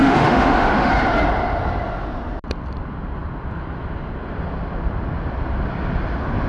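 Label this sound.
train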